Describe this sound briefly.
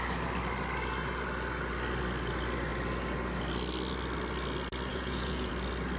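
Farm tractor's diesel engine running steadily under load as it pulls a seed drill across a worked field, passing close by.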